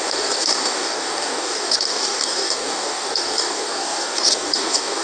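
A few faint, short clicks at irregular moments over a quiet background hiss.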